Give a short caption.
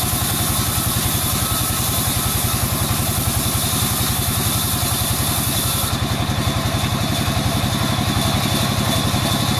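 Engine-driven sawmill band saw running steadily while a log on the carriage is pushed through the blade.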